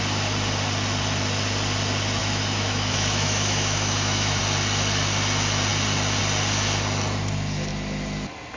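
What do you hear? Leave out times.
Hot air rework station blowing steadily, a hiss with a low hum, while a surface-mount MOSFET is heated for removal and fitting on a laptop motherboard.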